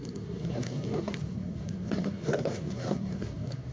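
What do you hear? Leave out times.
Scissors snipping and scraping through packing tape and cardboard on a box.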